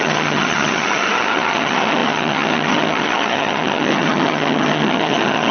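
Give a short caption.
Thameslink Class 700 electric multiple unit passing close by at low speed: a steady rush of wheels on rail and running gear that grows slightly louder as the carriages go by.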